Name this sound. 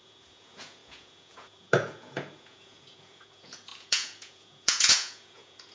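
wine pouring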